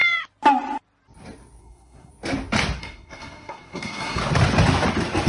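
A cat's meow: one call of under a second that rises at its start and then holds. A few seconds later comes a stretch of rustling and knocking noise.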